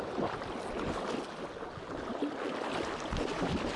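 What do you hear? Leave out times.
Rushing river water with wind buffeting the microphone, and scattered sharp clicks and knocks over it.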